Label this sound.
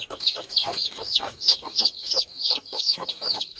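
chicks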